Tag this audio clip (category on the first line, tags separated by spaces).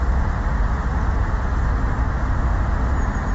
Soundscapes > Nature
phenological-recording raspberry-pi natural-soundscape alice-holt-forest field-recording nature meadow soundscape